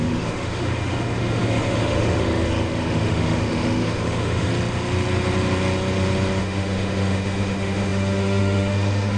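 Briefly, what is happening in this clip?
MV Agusta Superveloce 800's inline three-cylinder engine and exhaust under way, heard through an external microphone.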